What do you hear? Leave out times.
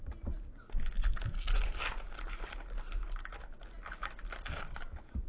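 Foil wrappers of Topps Chrome baseball card packs being torn open and crinkled by hand, in irregular bursts.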